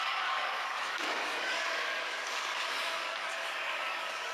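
Ice hockey game in a rink hall: a steady echoing hubbub of voices and play, with a sharp knock about a second in.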